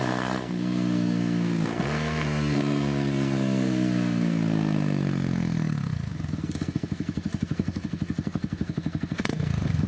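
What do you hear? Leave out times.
Honda CBR250R Repsol-edition sportbike's single-cylinder engine through an M4 slip-on exhaust, pulling through several upshifts: the note climbs and drops back at each shift.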